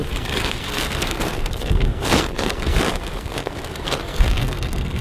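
Plastic feed sacks rustling and crinkling in irregular bursts as they are handled. A low rumble of wind on the microphone comes in about four and a half seconds in.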